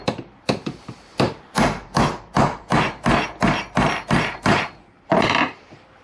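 Hammer striking a punch in a steady run of about fourteen sharp blows, roughly three a second, peening over the end of a steel footpeg pivot pin to flare it so it retains its washer. After the blows stop, a single short clatter follows.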